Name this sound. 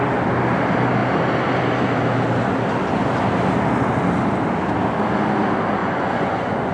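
traffic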